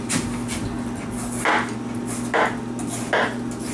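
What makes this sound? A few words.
knife chopping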